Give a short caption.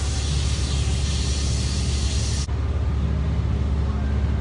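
Compressed air hissing in long bursts from an air-hose chuck into a small ATV/kart tire, with air escaping past the unseated, leaking bead.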